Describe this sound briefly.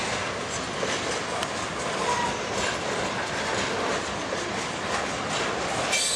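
Loaded and empty steel hopper cars of a freight train rolling past: steady wheel-on-rail rumble with clickety-clack over the rail joints and brief wheel squeals. One sharp clank comes late on.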